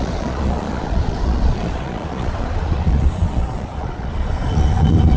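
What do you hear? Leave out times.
New York City subway train running past on elevated track, a steady rumble of wheels on rail.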